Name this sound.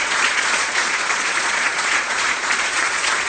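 audience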